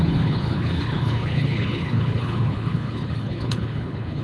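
Steady street traffic noise with a low engine hum, the tyre hiss of a wet road under it. A single short click comes near the end, followed by a brief gap of silence.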